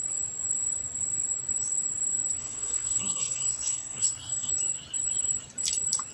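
Steady high-pitched insect drone from the waterside vegetation. A run of quick, evenly repeated chirps comes about halfway through, and two sharp clicks follow near the end.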